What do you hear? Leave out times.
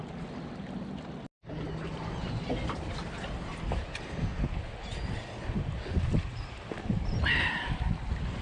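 Wind buffeting the microphone and water washing against jetty rocks.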